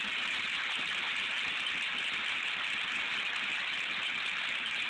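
Audience applauding, a dense, steady clapping heard on an old recording with a narrow sound range.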